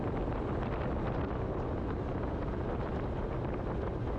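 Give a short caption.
Wind buffeting the microphone of a motorcycle-mounted action camera at riding speed: a steady, dense low rumble with no clear engine note.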